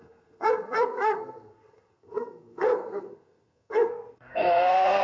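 Shiba Inus barking in short, sharp yips, some single and some in quick runs of two or three. About four and a half seconds in, a louder, drawn-out wavering cry lasts about a second.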